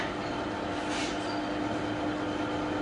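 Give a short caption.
Milling machine running with a steady hum while its spinning cutter cuts a round handle blank.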